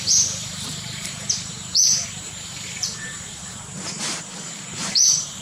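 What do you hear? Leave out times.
Forest birds chirping.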